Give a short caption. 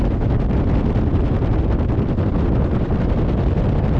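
Bell UH-1 Huey helicopter in flight, heard from inside its open-doored cabin: a loud, steady din of rotor and turboshaft engine mixed with wind buffeting the microphone.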